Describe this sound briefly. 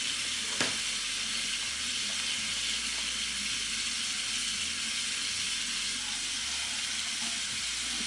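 Kitchen faucet running in a steady stream into a stainless steel sink as raw steak is rinsed under it.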